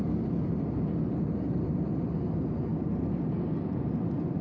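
Jet airliner cabin noise in flight: the engines and airflow heard from inside the cabin as a low, even noise that holds steady.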